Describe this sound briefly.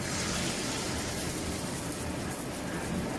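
Corn fritter batter sizzling in hot oil in a wok.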